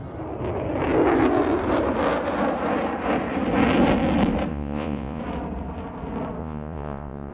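F-35A Lightning II fighter jet flying past, the jet noise of its Pratt & Whitney F135 engine swelling to a crackling peak around three and a half seconds in, then fading away.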